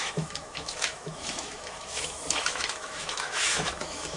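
A kitchen knife cutting through a sheet of pastry dough on a wooden cutting board, with scraping and the rustle of baking paper. There is a series of short scrapes and taps, and longer rustles about two seconds in and toward the end.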